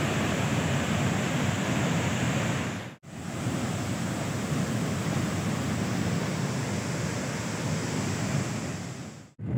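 Waterfall: a steady rush of heavily falling, foaming water, broken by a brief dropout about two and a half seconds in and again near the end.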